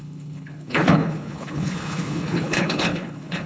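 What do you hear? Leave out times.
Clatter and scraping on the smoker's metal cooking grate as a whole smoked chicken is lifted out by hand onto a platter.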